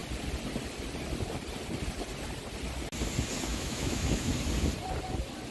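Gusty storm wind buffeting the microphone with a dense low rumble, while rain falls. A brighter hiss joins for about two seconds midway.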